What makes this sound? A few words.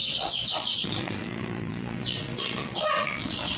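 birds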